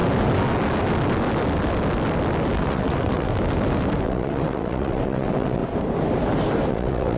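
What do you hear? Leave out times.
Starship Super Heavy booster's 33 Raptor engines at liftoff: a loud, continuous rumble that slowly fades as the rocket climbs away.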